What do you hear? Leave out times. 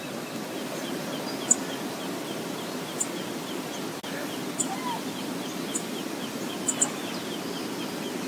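Steady rush of flowing river water.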